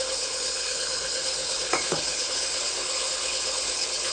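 KitchenAid Professional 5 Plus stand mixer running steadily at an even hum while it mixes batter in its steel bowl. There are two light knocks about two seconds in.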